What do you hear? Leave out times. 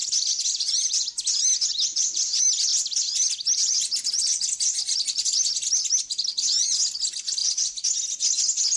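A dense, unbroken chorus of high, rapid chirps from many small birds calling agitatedly together. It is a bird-lure recording made to draw small wild birds such as konin.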